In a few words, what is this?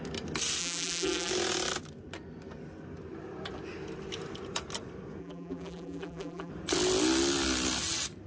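power tool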